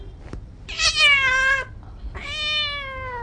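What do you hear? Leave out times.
Domestic cat meowing repeatedly: four long meows, each falling in pitch.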